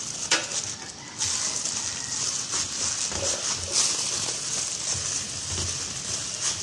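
Plastic-gloved hand kneading mashed purple yam and flour into a dough in a stainless steel bowl: crinkling of the plastic glove and soft squishing of the dough, irregular.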